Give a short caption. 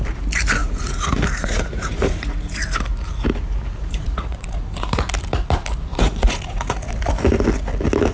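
Freezer frost being chewed and crunched: irregular crunches of packed ice crystals between the teeth.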